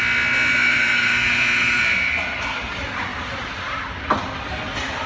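Ice-rink scoreboard buzzer sounding one steady, several-toned blast that cuts off about one and a half seconds in. Arena background noise follows, with a single sharp knock near the end.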